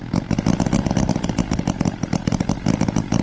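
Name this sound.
model engine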